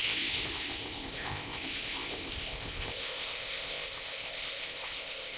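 Sweet soy sauce with meatballs simmering in a wok, a steady bubbling hiss as the liquid cooks down and thickens.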